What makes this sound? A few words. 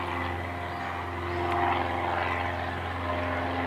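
engine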